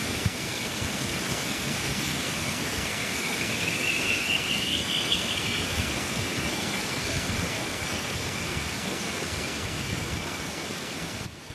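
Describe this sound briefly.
Wind rushing steadily through a rainforest canopy, the leaves making a dense roar, with low rumbling gusts.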